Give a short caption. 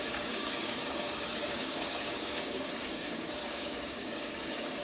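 Water running steadily from a bathtub faucet into the tub.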